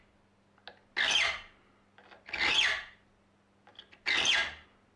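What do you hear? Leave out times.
Saw file rasping across the teeth of a handsaw held in a vise.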